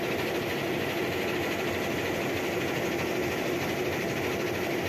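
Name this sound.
locomotive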